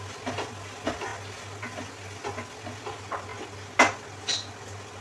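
A metal cooking utensil knocking and scraping against a pan as chicken is stirred, in irregular light clicks, then a sharp clank about four seconds in and a ringing metal clink half a second later.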